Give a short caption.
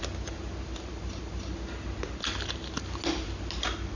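Scattered sharp clicks and taps from small clear plastic slime containers being handled as slime is pulled out of them, with a faint steady hum underneath.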